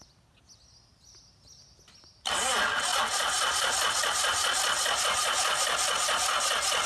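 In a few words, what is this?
aircraft engine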